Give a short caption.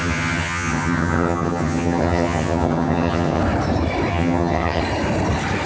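A freight train of loaded ethanol tank cars rolling past close by: a loud, steady rumble and rattle of steel wheels on the rails.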